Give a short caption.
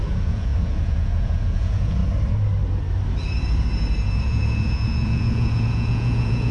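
Carburetted 350 V8 MerCruiser sterndrive engine (1989) running at idle, a deep steady rumble.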